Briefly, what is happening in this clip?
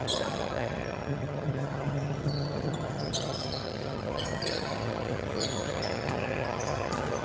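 Basketball court sounds: sneakers squeaking on the hardwood floor in many short, high chirps, and a ball bouncing, over the low murmur of the arena crowd and players' voices.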